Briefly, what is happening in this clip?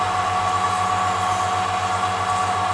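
Vacuum pump running steadily while it evacuates a jam-jar chamber, a constant hum with a steady high whine on top.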